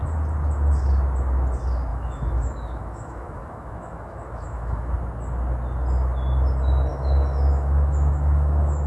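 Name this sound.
birds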